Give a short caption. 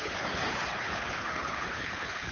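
Stormy sea surf breaking on the shore: a deep steady rumble.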